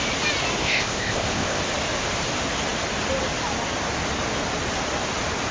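Chaparai waterfall's water rushing steadily.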